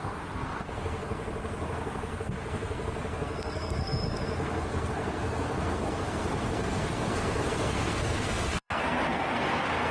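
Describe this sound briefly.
Street noise of passing city transit on a tram route: an articulated city bus runs by with a steady hum. After a sudden cut, louder running noise of an articulated tram passing.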